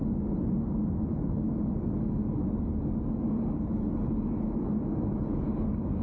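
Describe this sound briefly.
BMW X4 M40i driving at a steady pace: a constant low rumble of road, tyre and engine noise, with no changes in pitch or level.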